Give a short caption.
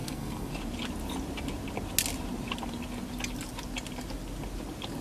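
A person chewing and biting into crispy vegan fried chicken: crunching with wet mouth clicks, and a few louder bites spread through.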